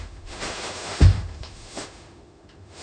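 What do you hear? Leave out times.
A series of irregular dull thumps and knocks with rustling between them, like footsteps and people moving about in a small room.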